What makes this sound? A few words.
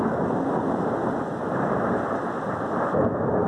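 thunder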